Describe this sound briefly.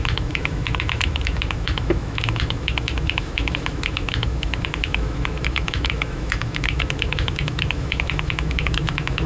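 Continuous fast typing on a Monsgeek M1 mechanical keyboard with Gateron Quinn heavy tactile switches, tape-modded with plate foam and a PE sheet: a dense, rapid stream of key clicks and bottom-outs.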